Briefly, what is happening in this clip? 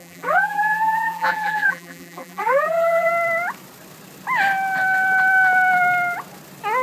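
Puppies howling.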